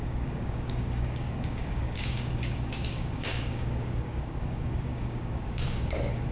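Scattered sharp metallic clicks of hand wrenches on a cycloidal gearbox's housing bolts as they are ratcheted and torqued down. There is a cluster of clicks around the middle and two more near the end, over a faint low hum.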